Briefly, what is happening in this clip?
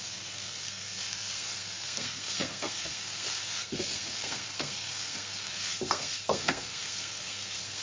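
Shredded cabbage and carrot sizzling in a hot wok, with a metal wok ladle scraping and clanking against the wok as the vegetables are stir-fried.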